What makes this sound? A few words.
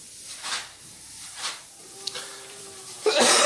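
cough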